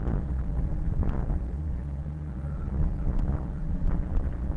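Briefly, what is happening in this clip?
Car ferry's engine droning steadily under way, with wind on the microphone and scattered short clicks and knocks.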